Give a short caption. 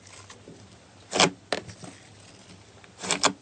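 A fist pressing again and again into a large batch of white fluffy slime.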